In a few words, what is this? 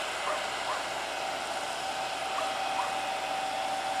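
tractor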